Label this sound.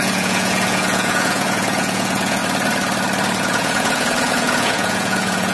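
diesel engine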